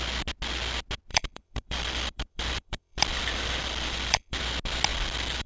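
Computer mouse clicks: about five sharp single clicks, spaced a second or so apart, the loudest about a second in, over a steady hiss that drops out briefly several times.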